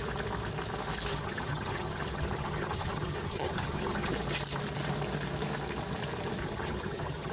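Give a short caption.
Pork chops and potatoes simmering in sauce in a metal wok, a steady bubbling. There are a few sharp clinks of metal on the pan.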